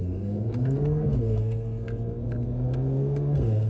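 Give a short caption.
MK7 VW Golf R's EA888 turbocharged four-cylinder engine, fitted with an open cone induction kit, heard from inside the cabin as the car accelerates.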